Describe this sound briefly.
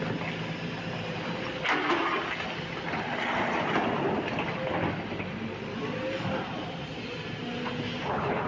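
Sany hydraulic excavator running under load, its engine and hydraulics giving a steady drone with a hum that comes and goes as the arm works. The bucket scrapes and scoops broken rock out of a flooded pit, with several loud clatters of rock.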